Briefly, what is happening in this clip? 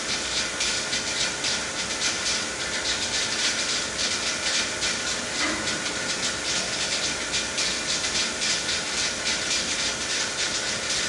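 Alloyd rotary-table packaging machine running: a steady hiss over a constant hum.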